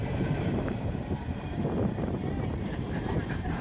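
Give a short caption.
A long freight train's hopper cars rolling past close by, steel wheels on the rails making a loud, steady rumble with rapid repeated clacks.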